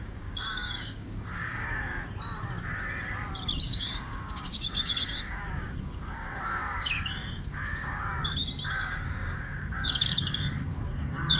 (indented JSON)
{
  "title": "Robertstown, Co. Meath, Ireland - MORNING BIRDS",
  "date": "2014-07-18 06:35:00",
  "description": "close to the trees, garden in rural situation, early morning, rode nt4 + sound devices 722",
  "latitude": "53.82",
  "longitude": "-6.81",
  "altitude": "93",
  "timezone": "Europe/Dublin"
}